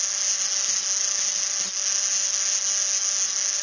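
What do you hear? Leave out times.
Pen-style high-speed rotary tool with a thin abrasive cutoff wheel, running with a steady high-pitched whine as it cuts into a small metal ring.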